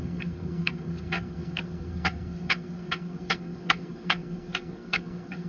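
Metal fret rocker rocking across the frets of a Telecaster's maple neck, clicking about twice a second as it is checked for high frets. A steady low hum runs underneath.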